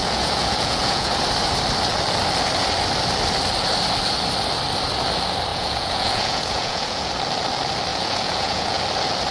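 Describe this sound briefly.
Motorcycle and motorised tricycle engines running as they drive through floodwater, over a steady rush of heavy rain and splashing water.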